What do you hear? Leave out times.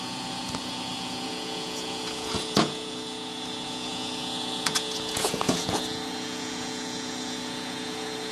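Homemade 3D printer running while its hot end extrudes filament: a steady electric motor hum made of several tones.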